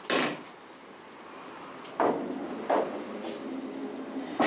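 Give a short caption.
Pool balls clicking and knocking: about ten sharp hits of ball on ball and ball on cushion or pocket during play.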